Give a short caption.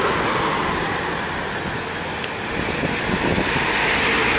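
Wind rushing over the microphone in swells that rise and fade.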